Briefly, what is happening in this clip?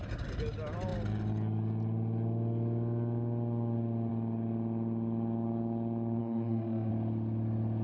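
Single-engine floatplane taking off from a lake.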